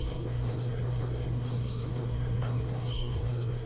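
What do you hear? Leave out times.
Steady chorus of crickets trilling high and pulsing.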